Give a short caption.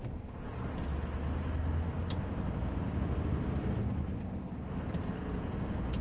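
Scania R560's V8 diesel pulling hard with an empty trailer, revs climbing in each gear and dropping back at four manual gear changes. A faint whistle climbs with the revs in each gear.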